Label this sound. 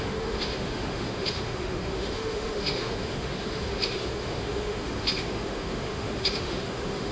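animal chirp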